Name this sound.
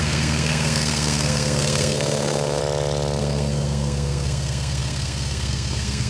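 airplane engine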